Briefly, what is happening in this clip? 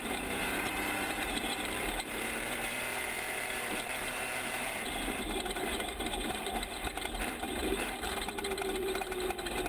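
Toyota-based Class 1450 desert race truck driven hard on a dirt road, its engine note rising and falling again and again as it accelerates and lets off, over a steady rush of tyre and gravel noise.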